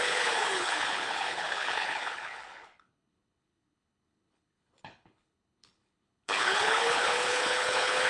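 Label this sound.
jigsaw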